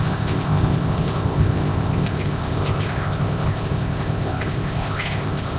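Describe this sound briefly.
Steady low hum of a running machine, with a few faint clicks over it.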